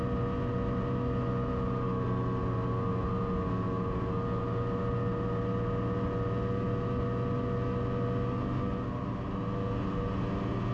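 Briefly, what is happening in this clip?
Snowmobile engine running steadily at travelling speed as the machine rides across snow.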